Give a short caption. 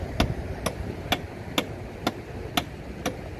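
Kubota M6040SU tractor's diesel engine running steadily.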